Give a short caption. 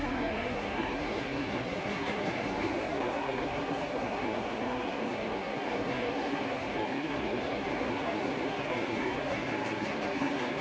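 Diesel-hauled freight train approaching and passing close by.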